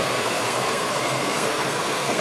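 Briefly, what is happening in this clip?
Shallow rocky stream rushing over stones in small cascades.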